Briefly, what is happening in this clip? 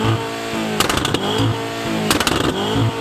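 Audi A4 engine revved hard over and over while the car stays put.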